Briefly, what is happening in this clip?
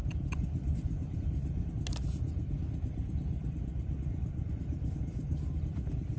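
A steady low engine rumble.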